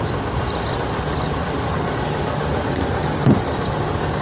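Railroad grade crossing warning bells ringing faintly over a steady street rumble, with one sharp thump about three and a half seconds in.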